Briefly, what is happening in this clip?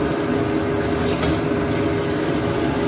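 Lidded pots steaming on a gas stove, with a steady sound of liquid boiling under the lids.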